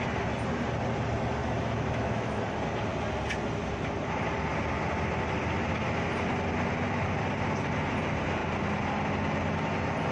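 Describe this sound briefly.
Hino AK8 bus's turbo-diesel engine heard from inside the cabin.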